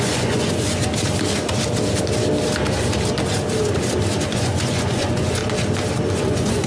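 Hands rounding a ball of soft bread dough on a floured granite countertop: faint soft rustling with scattered light taps and clicks.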